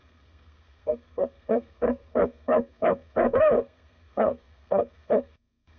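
Male barred owl hooting: a run of short hoots that quickens and grows louder from about a second in, then one longer wavering note, then three more spaced hoots.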